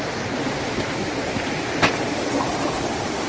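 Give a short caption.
River water rushing through the stone basins of a fish pass.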